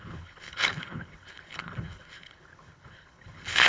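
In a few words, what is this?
waves on kayak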